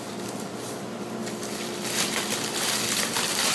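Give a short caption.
Plastic bubble wrap crinkling in bursts as a ferret pushes, noses and climbs about on it, with a few sharp clicks in between.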